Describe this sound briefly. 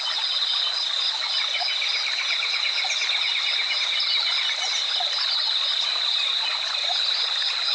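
Rainforest nature recording: a dense chorus of calling frogs, a steady high pulsing trill with many scattered chirps over a soft hiss.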